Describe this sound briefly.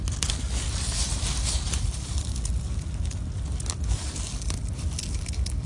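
Several bur cucumber stems gripped together at the base and pulled from the soil: stems and leaves rustling and crackling under the hand.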